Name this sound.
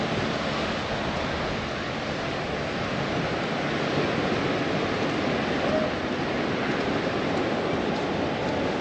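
ocean surf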